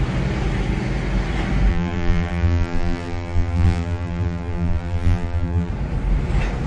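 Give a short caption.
Mitsubishi Pajero 3.2 DID turbodiesel heard from inside the cabin on a road test: a steady low engine and road rumble, with a few faint ticks. The engine is running after repair of its flywheel, which had broken in two and caused a loud knocking.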